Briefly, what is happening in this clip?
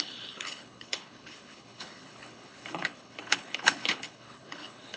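Scattered sharp metallic clicks and clinks, some in short clusters, of tools and chain links as an old motorcycle drive chain is worked off the bike.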